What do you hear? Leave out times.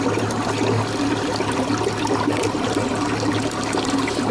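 Lake water lapping and trickling, with small irregular splashes and clicks scattered throughout.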